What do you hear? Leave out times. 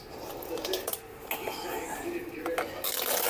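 Clicks, rustling and scraping of hands working at plastic bumper fixings behind a car's front bumper.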